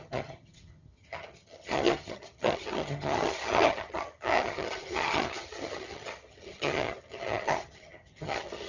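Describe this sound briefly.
A green Folat latex balloon being blown up by mouth.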